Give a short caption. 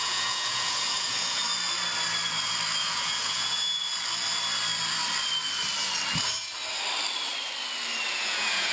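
Circular saw with a laminate blade mounted backwards, cutting through a garage door section with a steady high-pitched whine.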